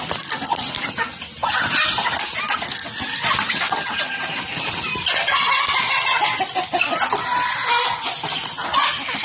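Free-range chickens clucking, with a rooster crowing in a long drawn-out call about halfway through. Scattered short knocks and scuffs run among the calls.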